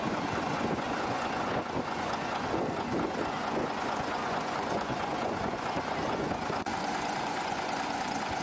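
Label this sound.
tractor engine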